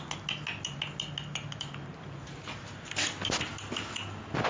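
A quick run of light, sharp clicks and taps, about six a second for the first two seconds, then another short cluster near the end.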